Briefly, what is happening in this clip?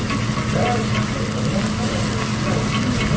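Oil sizzling steadily under a seafood green-onion pancake frying on a flat steel griddle, with metal spatulas scraping and clicking against the griddle now and then.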